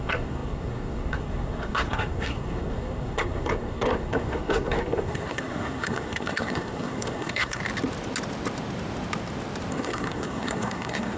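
Irregular light clicks, taps and rustles of a stormtrooper helmet and its ear cap being handled and turned over by hand.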